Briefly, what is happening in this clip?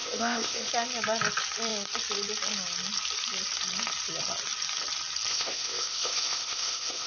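A whole fish sizzling as it fries in a little oil in a non-stick pan, a steady hiss dotted with small crackles and pops of spattering oil.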